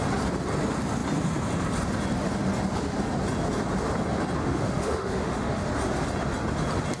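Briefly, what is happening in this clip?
Freight train cars rolling past at close range: a loud, steady rumble and clatter of steel wheels on the rails, with no horn.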